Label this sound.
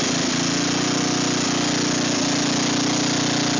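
lawn mower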